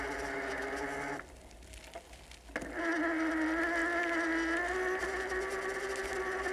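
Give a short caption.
A small motor's steady whine running at an even pitch over a low rumble.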